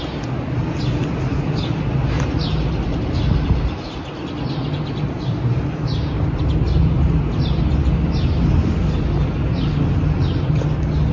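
Small birds chirping again and again: short, high, falling chirps, about one or two a second, over a steady low rumble of city traffic.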